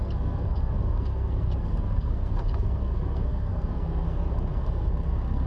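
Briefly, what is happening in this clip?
Semi truck's diesel engine running with a low, steady hum, heard inside the cab as the truck rolls slowly forward.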